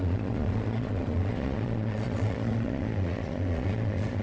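Steady low machine hum with a few level tones held unchanged throughout.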